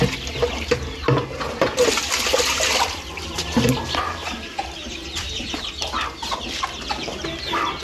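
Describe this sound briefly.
Hens clucking on and off in a yard, over the crackle of a wood fire burning under a simmering pan, with a few brief hissing surges now and then.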